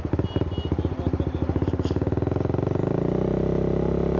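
TVS Apache RR 310's single-cylinder engine idling with an even pulsing beat, then revved up, its pitch climbing steadily from about three seconds in and peaking near the end.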